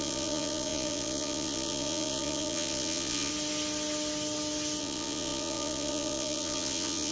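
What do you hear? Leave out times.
OMNITECH Mate CNC router running, a steady whine of several tones from its spindle and drives.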